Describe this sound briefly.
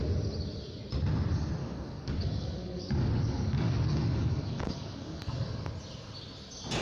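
Indoor basketball game in a reverberant gym: uneven background noise of play and people that swells and fades.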